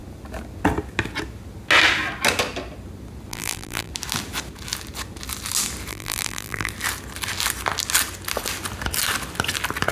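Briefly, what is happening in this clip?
Purple foam-bead slime (floam) being dug and pulled out of its box by hand: dense crackling and popping of the foam beads.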